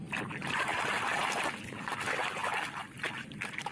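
Muddy puddle water splashing and sloshing as a plastic toy truck is swished through it to rinse off mud. The splashing is loudest for a second or two, then trails off into a few smaller splashes.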